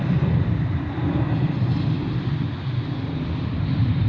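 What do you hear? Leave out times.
Jet airliner passing overhead: a deep engine rumble that swells and eases.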